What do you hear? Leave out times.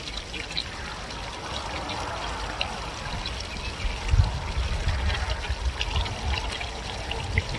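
A small country stream trickling and babbling faintly and steadily.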